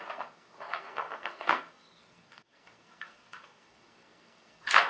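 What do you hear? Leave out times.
Ball rolling and rattling around the plastic track of a Catit Senses Circuit cat toy as a kitten bats at it. Two spells of quick clattering.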